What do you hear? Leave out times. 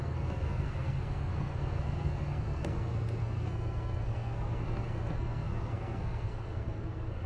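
Double-decker bus driving, heard from inside: a steady low engine drone and road rumble that shifts up and down in pitch as the bus pulls and eases off.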